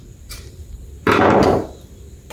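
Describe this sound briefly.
A few light clicks of screwdriver work.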